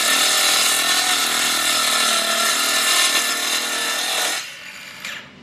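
Circular saw cutting through a quarter-inch UHMW polyethylene plastic sheet: a loud, steady whine with a rasping cut. It stops about four and a half seconds in, with a brief falling whine as the blade spins down.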